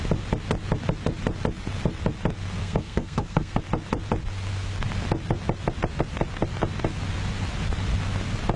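Small hammer tapping rapidly on a metal block, about four or five sharp knocks a second, pausing briefly about four and a half seconds in and thinning out near the end, over a steady low hum.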